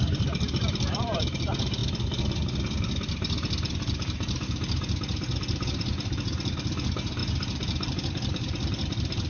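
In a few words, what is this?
car engine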